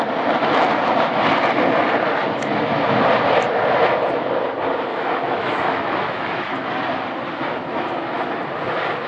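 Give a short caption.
Stromboli volcano in a sustained strombolian eruption: gas and lava jetting from the vent as a loud, steady rushing noise, with many small crackles scattered through it.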